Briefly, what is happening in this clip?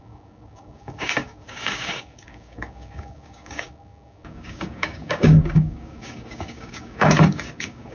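Dull knocks and thuds on a wooden desktop as a food platter and its small dishes are set down and arranged: two soft rustling bursts early.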